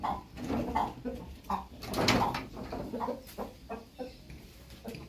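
Domestic hens clucking and calling, the repeated 'kaun kaun' complaint, in a string of short calls about one or two a second, the loudest near the middle.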